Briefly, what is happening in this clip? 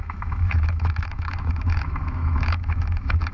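Mountain bike rolling fast over a leaf-covered dirt trail: steady wind rumble on the microphone with tyre noise and frequent rattling clicks from the bumps.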